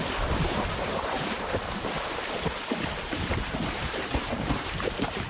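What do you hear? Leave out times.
Wind buffeting an action camera's microphone in steady, gusty rumbles, with a hiss of open-air wind.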